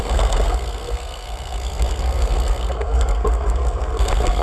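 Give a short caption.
Road bike rolling fast over a rough dirt and gravel track: tyres crunching and the frame and parts rattling, with scattered sharp clicks from bumps over a steady low rumble.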